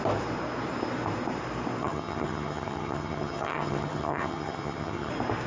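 A metal spoon knocking and scraping against a glass bowl while flour is stirred into a soft bread batter. The knocks come at irregular intervals, with the loudest just after the start and about three and a half seconds in.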